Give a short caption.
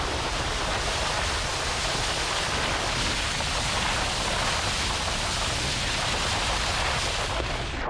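Wind buffeting an action camera's microphone as it travels at speed over the water, a loud steady rush with a deep rumble, mixed with the spray of a wakeboard cutting through the water.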